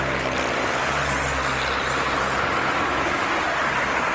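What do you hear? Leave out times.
Car engine and road noise heard from inside a moving car, steady throughout, with the engine note shifting as the car changes speed.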